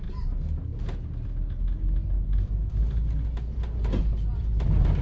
Sandown, Isle of Wight, UK - Bus noises
Number 3 bus to Ryde rattling along bumpy roads, conversations, some engine noise
29 November 2013